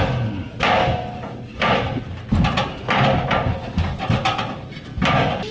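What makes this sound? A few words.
knocks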